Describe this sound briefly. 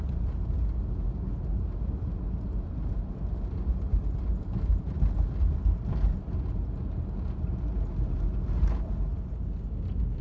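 Road noise inside a vehicle's cabin as it drives a rough country road turning to gravel: a steady low rumble of tyres and engine.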